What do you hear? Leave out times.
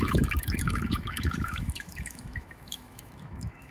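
Pond water running and dripping off a handful of hornwort lifted out of a tub, with small splashes into the water below.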